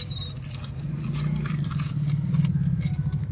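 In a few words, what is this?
langur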